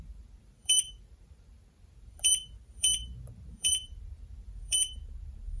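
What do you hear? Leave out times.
Short high-pitched beeps from a STONE TFT LCD touch display's feedback buzzer, one for each tap on the screen, about fifteen at irregular intervals.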